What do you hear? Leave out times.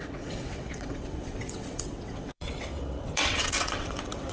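Metal cutlery clinking and scraping against a plate while people eat.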